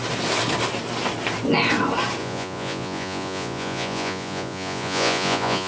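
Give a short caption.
Ribbon bow loops rustling and crinkling in short bursts as they are handled and fluffed, over a faint steady hum.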